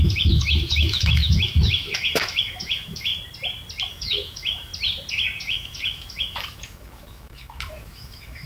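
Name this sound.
bird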